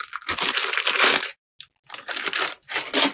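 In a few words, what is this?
plastic bag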